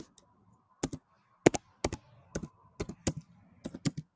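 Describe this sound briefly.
Typing on a computer keyboard.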